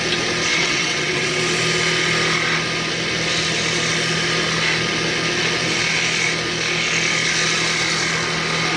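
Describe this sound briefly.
Wood lathe running with a steady motor hum while a hand-held turning tool cuts the spinning wooden spindle, giving a shifting hiss as the shavings come off.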